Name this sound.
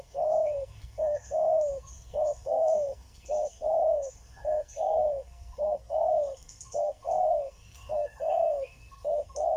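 dove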